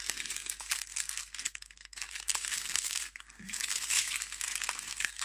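Small clear plastic resealable bags of diamond painting drills crinkling as they are handled and shuffled, a continuous crackle with many small clicks.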